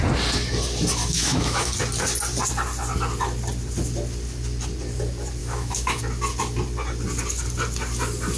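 A working search dog panting faintly with its tongue hanging, a sign that it is tiring and starting to burn out, with a few light ticks along the way.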